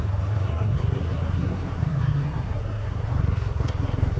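A công nông farm truck's diesel engine chugging steadily at close range while driving, its note shifting briefly near the middle.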